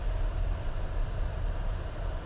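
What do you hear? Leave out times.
Road noise inside a moving car's cabin as it drives through a concrete road tunnel: a steady low rumble of tyres and engine.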